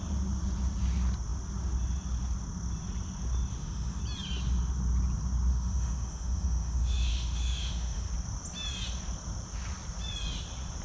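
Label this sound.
outdoor ambience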